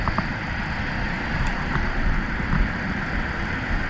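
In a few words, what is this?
fishing reel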